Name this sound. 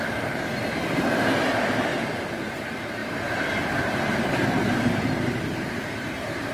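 train horn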